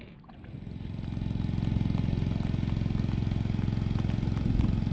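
Small engine running steadily, growing louder over the first two seconds and then holding even.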